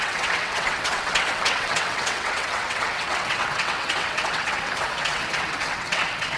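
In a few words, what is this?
applause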